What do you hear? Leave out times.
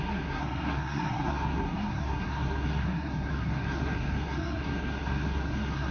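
Kubota DC-35 combine harvester's diesel engine running steadily under load, with its mechanical clatter and hiss.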